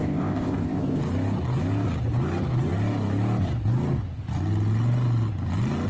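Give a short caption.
Mud truck's engine revving hard in repeated surges.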